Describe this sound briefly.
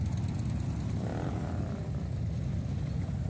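Steady low rumble of a procession of motorcycles, large touring bikes and a trike, riding slowly past one after another.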